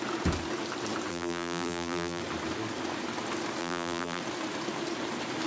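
Heavy rain pouring down steadily on roofs and a paved yard, heard as an even hiss, with a brief low thump about half a second in.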